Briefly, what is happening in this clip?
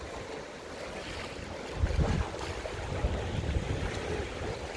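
Wind buffeting the microphone in irregular gusts, over the steady wash of sea water and waves.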